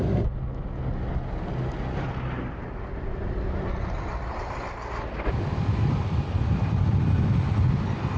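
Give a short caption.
Armoured patrol vehicles driving: engine and road noise with wind buffeting the microphone, broken by several abrupt cuts between shots.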